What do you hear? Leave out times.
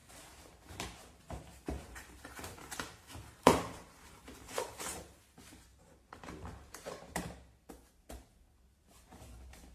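Cardboard packaging being handled and opened: irregular sliding, rustling and tapping of the box.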